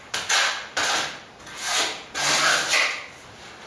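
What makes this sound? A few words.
plastering trowel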